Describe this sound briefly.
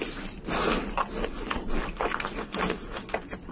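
Close-miked mouth sounds of a person biting and chewing giant shrimp meat: irregular wet smacks and soft crunches, with a few louder bites scattered through.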